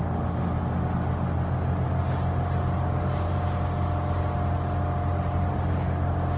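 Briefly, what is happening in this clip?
The diesel engine and drivetrain of a New Flyer Xcelsior XD40 city bus, heard from inside the passenger cabin as the bus drives. The engine note falls back.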